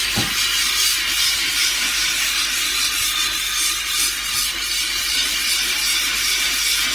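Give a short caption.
Homemade abrasive block of valve-lapping powder and epoxy rubbed back and forth by hand on wet silicon carbide grit on a glass plate, a steady gritty scraping hiss as the block's face is lapped flat.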